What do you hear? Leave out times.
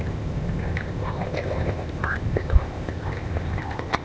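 Baitcasting reel and tackle being handled: one sharp click.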